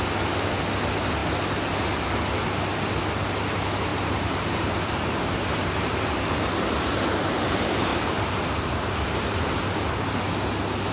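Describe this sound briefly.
River rapids rushing close by: a steady, unbroken wash of whitewater.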